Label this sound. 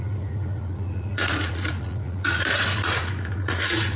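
scraping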